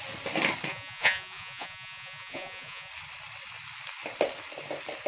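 Tomato and onion masala frying in a pan: a steady, soft sizzle, with a couple of short clicks about a second in and a run of small clicks near the end.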